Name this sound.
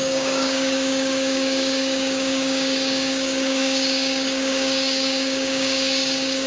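CNC milling machine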